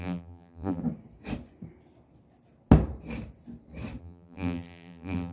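Rotary oil filter cutter's wheel scraping and creaking around the thick steel canister of a Vaico oil filter as the filter is turned through it by hand. It goes in short strokes about twice a second, with one sharp knock about two and a half seconds in.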